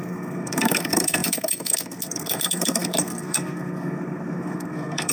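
A metal fork clinking rapidly against a glass bowl while whisking an egg marinade, for about three seconds, with a few more clinks near the end.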